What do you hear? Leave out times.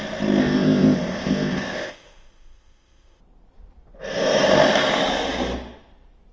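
A chair being moved by scraping it along a floor.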